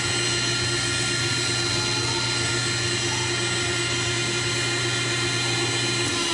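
Hydraulic-powered pipe beveling machine running idle between cycles: a steady hum with several high whining tones. Near the end one whine begins to drop in pitch.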